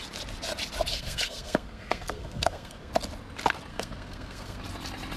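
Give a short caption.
A knife scraping and knocking along the scales of a large catla fish on a wooden log block.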